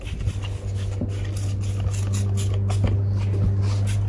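Hand trigger spray bottle squirting cleaner onto an aluminum wheel in quick repeated pumps, each a short hiss, over a steady low hum that is the loudest sound throughout.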